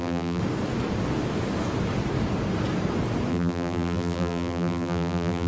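Steady background hiss and hum of room noise picked up by an open microphone, with no speech.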